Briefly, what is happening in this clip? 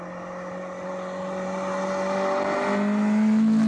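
Mk1 VW Caddy's four-cylinder engine on twin Weber 40 DCOE carburettors, 285 cam and a straight-pipe John Ashley exhaust, under hard acceleration as it approaches. The engine note rises slowly in pitch and grows steadily louder.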